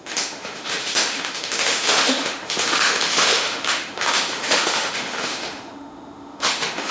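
Plastic bag of shredded mozzarella crinkling and rustling as it is pulled open and handled, in a run of crackly bursts for about six seconds. One more short rustle comes near the end.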